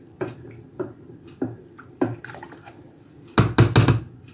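Water and rice moving in a cooking pot, with soft sounds repeating about twice a second, then a quick cluster of loud knocks against the pot about three and a half seconds in.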